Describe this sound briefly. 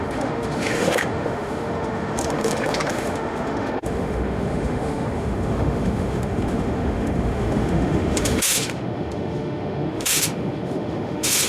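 Handling sounds of food preparation over a steady background hiss.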